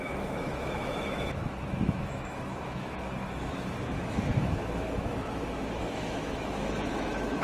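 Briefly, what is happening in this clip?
Electric rack-railway railcar of the Budapest Cog-wheel Railway running on the line: a steady rumble with high, drawn-out squealing tones from the wheels and gear, and a few low thumps.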